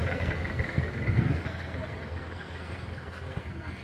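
Wind buffeting a phone's microphone: a low rumble that gusts unevenly for the first second and a half, then settles to a steadier blow.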